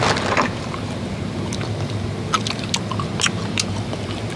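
A person chewing a small piece of gum with the mouth, making a handful of short, separate clicks and smacks over a steady background hiss.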